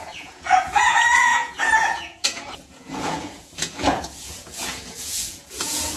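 A rooster crows once, starting about half a second in and lasting over a second. After it, a metal ladle scrapes around a kadhai of curry gravy several times as it is stirred.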